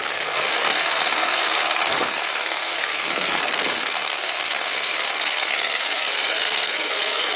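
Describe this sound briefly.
Homemade wobbler (oscillating-cylinder) engine running fast on compressed air: a rapid, steady chatter of exhaust puffs over a continuous hiss of escaping air.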